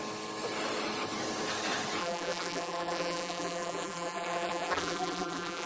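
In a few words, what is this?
spray gun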